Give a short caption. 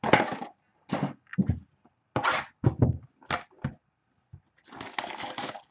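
Sealed trading-card packs and a clear plastic wrapper being handled and crumpled by hand.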